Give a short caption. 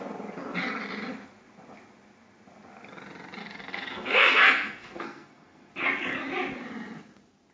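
Two Pomeranians play-fighting, growling in repeated short bursts.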